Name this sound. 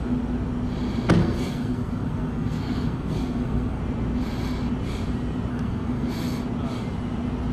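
hum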